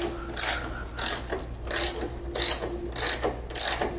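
Ratcheting wrench clicking in short bursts about every two-thirds of a second, each back-swing of the handle as it unscrews the 17 mm upper shock-absorber bolt of a Royal Enfield Classic 350. The bolt has broken free and is turning easily.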